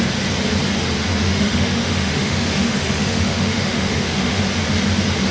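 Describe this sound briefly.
Kitchen range hood exhaust fan running steadily over the stove: a constant low hum under an even rushing hiss.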